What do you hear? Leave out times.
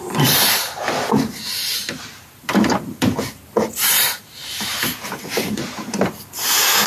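Irregular knocks, clicks and scraping of hands, tools and metal and plastic parts as a car's clutch master cylinder is worked into place.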